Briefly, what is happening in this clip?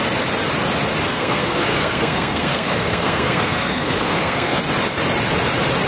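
Waterfall in full flow, the falling water making a loud, steady rushing noise.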